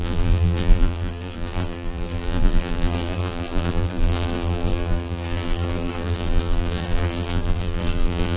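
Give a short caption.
Mountain bike descending a bumpy forest dirt trail at speed: a steady rumble of wind on the camera's microphone over tyres rolling on dirt, with frequent knocks and rattles of the bike over bumps.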